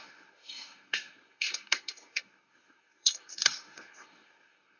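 A series of short sharp clicks and taps: a single one about a second in, a quick run of four or five around two seconds in, and two more about three and a half seconds in.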